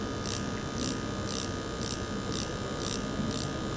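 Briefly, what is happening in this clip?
DragonHawk X8 wireless tattoo pen running faintly at about 3,900 RPM while dotwork is being done.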